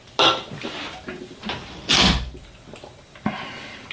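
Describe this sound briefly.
Hands handling a desktop 3D printer's carriage and timing belt: light clicks and clacks.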